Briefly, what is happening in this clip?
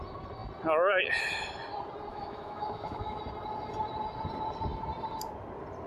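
A RadMini electric fat-tyre bike being ridden.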